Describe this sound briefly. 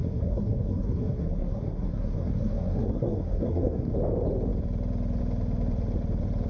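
BMW R1250GS Adventure's boxer twin engine running steadily as the motorcycle rolls along.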